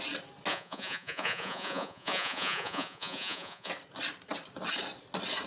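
Perforated metal spatula scraping and clicking against a pan in repeated stirring strokes, as semolina and chopped nuts are roasted in ghee.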